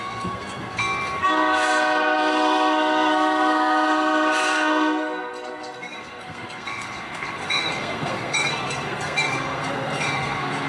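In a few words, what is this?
train horn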